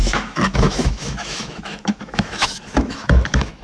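A screwdriver clicking, knocking and scraping against the plastic inner fender panel of a Honda Pioneer 1000-6 side-by-side while its fasteners are worked loose. The clicks and knocks come irregularly, several a second, with rubbing in between.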